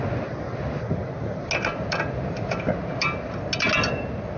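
Ratcheting wrench clicking and clinking against metal as a nut is turned on the engine. The irregular sharp metallic clicks begin about one and a half seconds in.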